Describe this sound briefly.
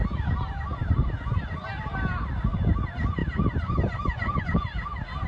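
Emergency-vehicle sirens yelping.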